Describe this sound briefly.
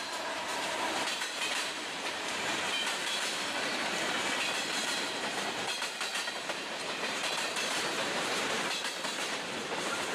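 Union Pacific freight locomotive's five-chime Nathan K5HL air horn.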